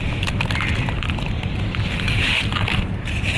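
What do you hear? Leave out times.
Hands crushing and crumbling molded blocks of dry red brick sand, a gritty crunching that comes in irregular bouts as the crumbs fall back onto the pile.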